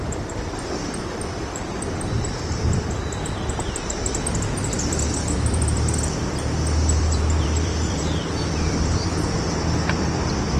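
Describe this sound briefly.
Outdoor ambience of birds chirping.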